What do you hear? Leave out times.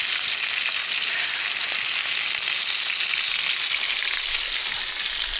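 Sausages frying in a frying pan over a campfire.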